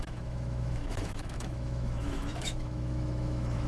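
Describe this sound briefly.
Case 580 Super K backhoe's four-cylinder diesel engine running steadily as the hoe works, heard from inside the cab, its note dipping briefly a few times under hydraulic load. A handful of sharp knocks and clanks from the bucket scraping ice and slush.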